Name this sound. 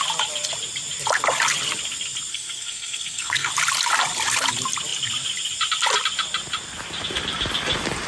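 frogs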